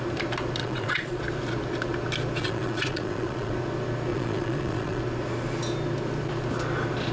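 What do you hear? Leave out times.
Small screwdriver taking apart the plastic case of a Kill A Watt EZ plug-in power meter.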